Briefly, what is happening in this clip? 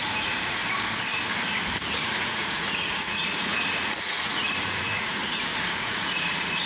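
Industrial stick ice cream (ice candy) machine running: a steady mechanical clatter from its conveyor and drive.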